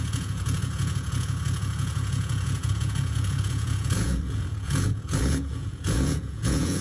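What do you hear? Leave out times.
Pickup truck engine running through a newly installed exhaust.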